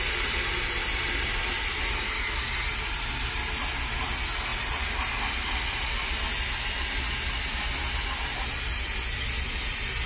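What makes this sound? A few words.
frying food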